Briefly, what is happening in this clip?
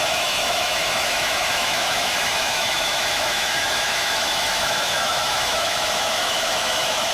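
DeWalt 20V Max cordless deep-cut bandsaw's brushless motor and blade running steadily as it cuts through a thick steel pipe, making a continuous high whir that never cuts out. The safety paddle switch is held down the whole way.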